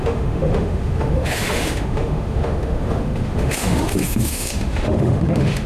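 Hand-tool handling noise on a foil-faced polyurethane duct panel: two short scraping rustles, from the tape measure and marker on the aluminium foil, then a duller scrape about five seconds in as an aluminium straightedge profile is laid on the panel, all over a steady low rumble.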